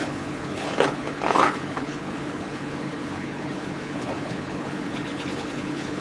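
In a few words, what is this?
canvas scraping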